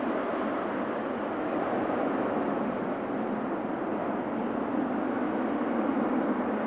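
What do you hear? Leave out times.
Wide-body jet airliner's engines, a loud, steady rumble that swells and ebbs slowly.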